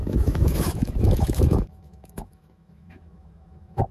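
Close rustling and scraping for about two seconds, then a short click and, near the end, a sharp knock.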